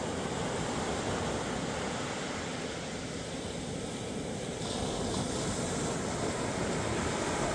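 Ocean surf: shallow waves washing up the sand and foam draining back, a steady rushing wash of water that swells slightly near the end.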